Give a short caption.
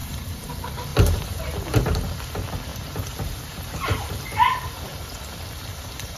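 Cabbage pakoras deep-frying in hot oil in a steel kadai, a steady fine crackling sizzle.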